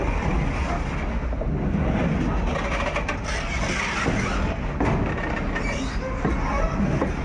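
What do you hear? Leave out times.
Loaded freight-train flat wagons rolling past, steel wheels on rail giving a steady rumble broken by irregular clicks and knocks.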